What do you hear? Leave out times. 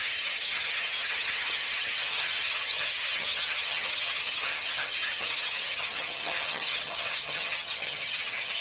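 A whole fish frying in shallow oil in a wok: a steady sizzle with constant fine crackling and spitting of the hot oil.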